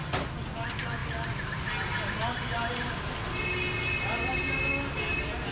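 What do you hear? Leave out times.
Busy city street traffic.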